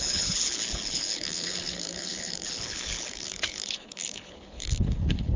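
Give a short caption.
Shimano Sedona spinning reel being cranked to wind in line, a steady high whir from its gears and rotor.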